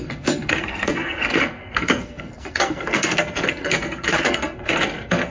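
Star-knob lid clamps on a Smokaroma stainless steel pressure smoker being swung into their brackets and spun tight by hand to seal the lid: a run of irregular metal clicks and rattles.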